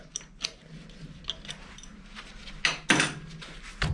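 Small metallic clicks and clinks of a spanner working the nut off a lathe cross-slide handwheel, with a louder clatter about three seconds in and a low thump near the end.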